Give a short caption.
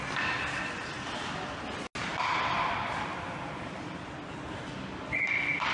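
Ice hockey practice in an echoing rink: skates scraping the ice and sharp clacks of pucks off sticks and boards.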